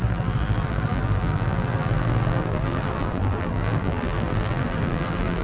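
Motorcycle engine running steadily while riding on the road, heard from the rider's own bike, under a loud rushing noise.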